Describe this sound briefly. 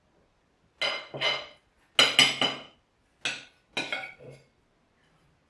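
A small metal utensil scraping and clinking against a ceramic cake plate in short clusters of strokes.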